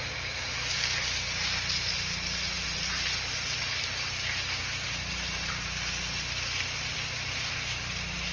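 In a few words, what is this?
pressure washer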